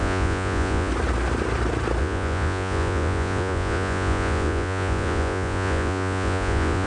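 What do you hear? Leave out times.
PBY Catalina's two Pratt & Whitney R-1830 Twin Wasp radial engines running steadily in a ground engine run, both three-bladed propellers turning.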